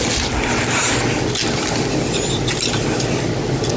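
A few faint rustles and clicks of packaging and a plastic toy figure being handled by hand.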